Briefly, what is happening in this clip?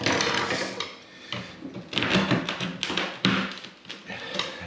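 Thin metal blade scraping and rasping in repeated strokes along the grout and silicone joint between a ceramic wall tile and the shower tray, with a couple of sharp clicks of metal on tile. It is working the bottom row of tiles loose for removal.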